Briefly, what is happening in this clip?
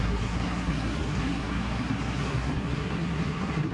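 Car driving along a road: steady engine and road noise with a low droning hum.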